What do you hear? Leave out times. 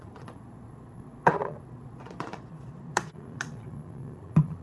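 A few sharp clicks and knocks of objects being handled.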